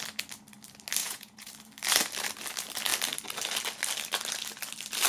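Thin plastic foil crinkling as it is worked off a small keychain by hand, in irregular crackles, loudest about halfway through and again near the end.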